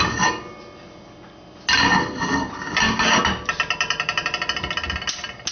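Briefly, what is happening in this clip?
Gas hob's spark igniter clicking as a burner is lit: a fast run of clicks.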